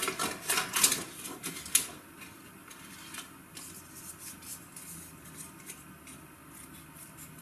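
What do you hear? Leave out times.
Scissors cutting brown paper by hand.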